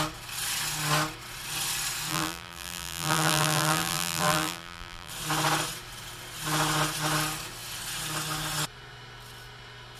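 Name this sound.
wood lathe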